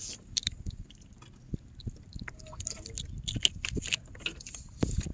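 Close handling noise of hands working bait onto a fishing hook and line: scattered small clicks, crackles and rustles over a low rumble, with a louder knock about five seconds in.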